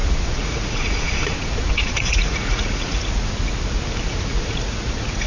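Ambience on a small dive boat at sea: a steady wash of wind and water noise with a low rumble, and a few light clanks of scuba gear about two seconds in.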